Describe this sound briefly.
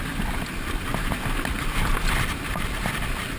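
2012 Specialized SX Trail mountain bike riding fast down a dry, rocky dirt trail: tyres rolling over dirt and stones, with irregular sharp clicks and rattles from the bike over the bumps.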